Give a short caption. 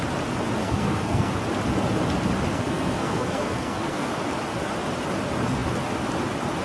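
Thunderstorm.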